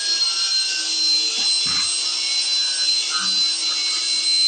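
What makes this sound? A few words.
angle grinder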